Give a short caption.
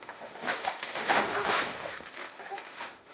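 Styrofoam (expanded polystyrene) packaging block being pulled apart by hand, foam rubbing and crunching against foam in a dense, irregular run of creaks and crackles.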